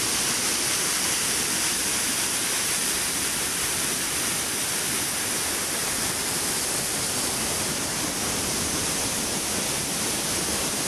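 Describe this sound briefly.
Tiered waterfall: water rushing and splashing over rock, a loud, steady rush of noise.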